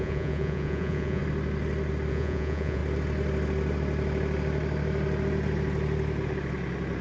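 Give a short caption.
Front-loader tractor engine running at raised revs.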